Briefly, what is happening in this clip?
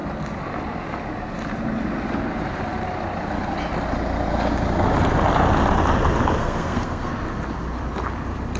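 A car drives past close by.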